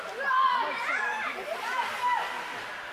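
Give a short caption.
Many overlapping voices of spectators and children chattering in an ice rink.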